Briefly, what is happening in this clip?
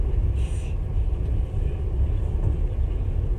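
Moving passenger train heard from inside the carriage: a steady low rumble of wheels and running gear.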